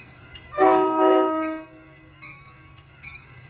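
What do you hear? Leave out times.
Commuter train horn sounding for a grade crossing: four loud blasts.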